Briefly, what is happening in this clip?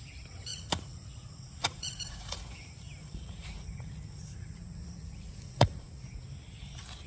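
A hoe's blade chopping into damp soil, a handful of sharp thuds at uneven intervals.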